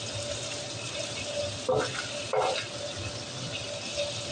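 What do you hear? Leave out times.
Diced chicken sizzling in oil and its own watery juices in a nonstick pan.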